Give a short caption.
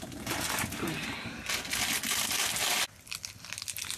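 Plastic noodle packets crinkling and dry instant noodles crunching, a run of small irregular crackles.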